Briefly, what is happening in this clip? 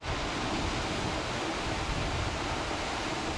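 Steady rushing of Tad Yuang waterfall.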